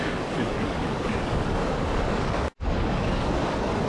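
Surf breaking on a sandy beach, mixed with wind buffeting the microphone in a steady rumbling wash. The sound cuts out for an instant a little before three seconds in, then carries on.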